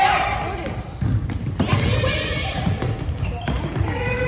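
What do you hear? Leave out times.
Basketballs bouncing on a hardwood gym floor amid young players' voices calling out, echoing in a large gymnasium.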